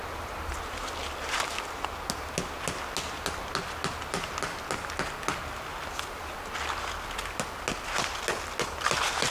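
Chopping: sharp, quick strikes at about three a second, a run of roughly a dozen, a short pause, then about seven more.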